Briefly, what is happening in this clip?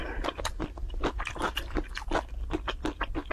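Close-miked eating of noodle soup: wet chewing with many small clicks, and a few longer slurps.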